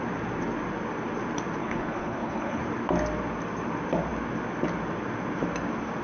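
Stiff dough being pressed and kneaded by fist in a stainless-steel bowl, with a sharp knock and a brief metallic ring about three seconds in, then two softer knocks a second or so apart. A steady hiss runs underneath.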